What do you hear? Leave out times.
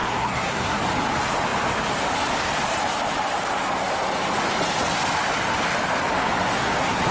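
Road traffic passing through an intersection: cars and a box truck driving by, their tyres hissing on wet pavement over a low engine hum that swells and fades as each vehicle passes.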